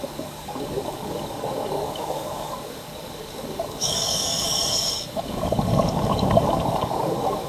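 Scuba diver breathing through a regulator underwater: a hissing inhalation about four seconds in, lasting just over a second, followed by a loud gurgle of exhaled bubbles.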